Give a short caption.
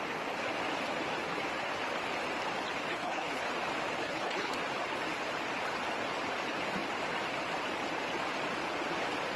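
A shallow, rocky stream rushing over stones, a steady, unbroken flow of water.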